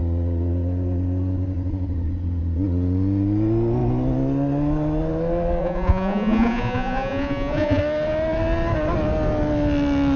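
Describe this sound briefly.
Sport motorcycle's engine heard from the rider's seat, pulling under throttle.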